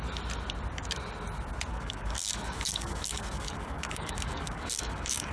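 Short scrapes and clicks from a hand tool tightening screws on a starter motor being reassembled, about half a dozen of them, mostly in the second half, over a low steady hum.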